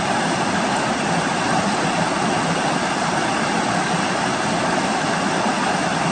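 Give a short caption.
Steady rush of creek water running at an even level.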